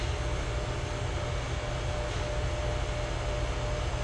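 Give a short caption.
Steady machinery drone with a rush of moving air: a deep hum underneath and a faint steady whine, unchanging throughout.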